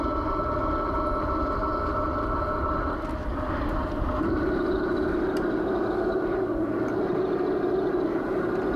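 Engines of a radio-controlled B-2 Spirit flying-wing model running in flight: a steady drone whose pitch shifts about four seconds in, dips briefly near the end, then comes back.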